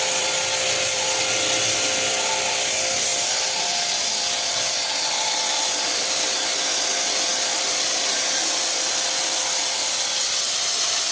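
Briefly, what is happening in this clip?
Kärcher K5.20 pressure washer with a wet-sandblasting lance running, its jet of water and sand hissing steadily against painted sheet metal as it strips oil paint and varnish down to bare metal.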